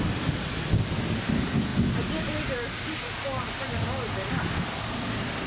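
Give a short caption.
Heavy downpour of rain, a steady hiss.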